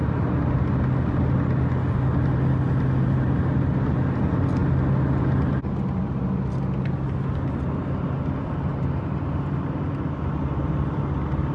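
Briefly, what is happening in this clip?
Steady road and engine noise of a car driving on a highway, heard from inside the car, with a constant low hum.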